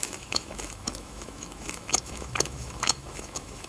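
Close-miked chewing of crisp pizza crust: irregular crunches and small mouth clicks, several a second.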